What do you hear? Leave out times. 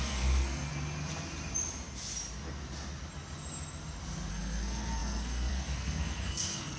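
Garbage trucks' diesel engines running with a steady low rumble.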